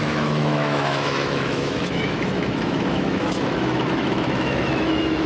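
A motor vehicle engine running steadily, heard over a constant outdoor hiss.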